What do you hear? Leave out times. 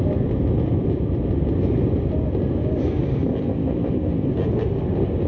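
A field of dirt bike engines, two-strokes and four-strokes, idling together on a start line: a loud, steady, dense din of many overlapping engine notes.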